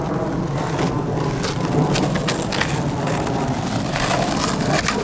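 Skateboard wheels rolling over rough asphalt with a steady gritty rumble. Sharp clacks come more often toward the end, and the loudest knock lands right at the end, typical of a board popping or landing.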